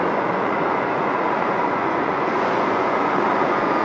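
Eurotram tram running on its rails: a steady running noise with a faint high whine that grows a little clearer in the second half.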